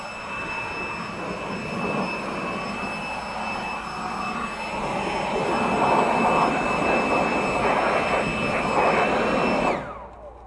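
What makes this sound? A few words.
electric motor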